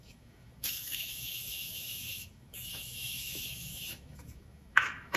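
Makeup setting spray misted onto the face: two long hissing sprays, each about a second and a half, with a short break between, then a couple of small clicks.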